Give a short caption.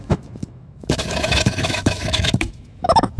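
Pencil scratching on paper in runs of quick drawing strokes.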